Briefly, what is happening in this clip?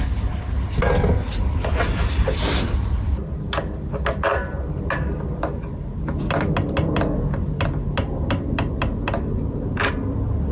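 Scattered clicks and knocks of hands at work on an electric guitar on the bench.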